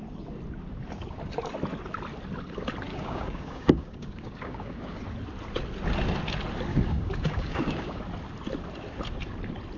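Kayak paddling: paddle blades dipping and splashing in the water, with a single sharp knock about three and a half seconds in.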